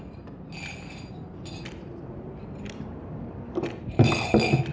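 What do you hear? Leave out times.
Indoor ambience.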